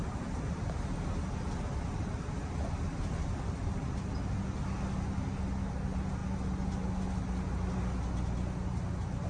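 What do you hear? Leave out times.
Cummins 855 Big Cam inline-six diesel of a 1983 Crown tandem-axle bus running under way, heard from the driver's seat together with road and tyre noise.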